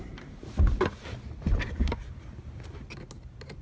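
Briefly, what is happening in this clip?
Handling noise from a clamp meter being fitted around a power cord.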